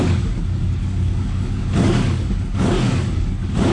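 Honda VFR800 VTEC V4 engine idling with the throttle blipped about four times, each blip a quick rise and fall in revs. It revs up cleanly with no hesitation and no cam chain rattle, with freshly fitted cam chain tensioners.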